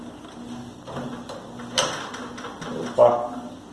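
Countertop electric oven door being pulled open, with one sharp click about halfway through as it unlatches.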